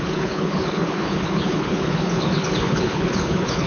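Honeybee colony humming in an opened hive: a steady low buzzing drone, with a few short high chirps over it in the second half.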